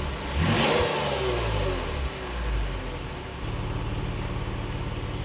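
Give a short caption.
Lexus RC350's 3.5-litre V6 starting, heard at the exhaust tips: the starter cranks briefly.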